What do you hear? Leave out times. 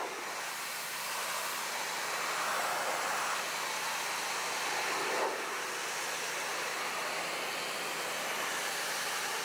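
Pressure washer spraying a vinyl wall through an extension wand: a steady hiss of high-pressure water.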